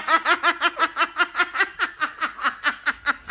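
A person laughing hard: a long, unbroken run of quick high-pitched laughs, about seven a second, tailing off toward the end before a louder burst of laughter.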